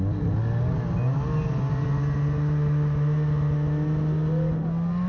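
Snowmobile engines pulling away through deep powder, the pitch rising over the first second or so, then running steadily at speed.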